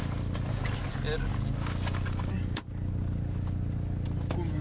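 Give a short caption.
Steady low drone of a Zastava Yugo's engine and running gear heard from inside the small car's cabin, with a few clicks and knocks over it.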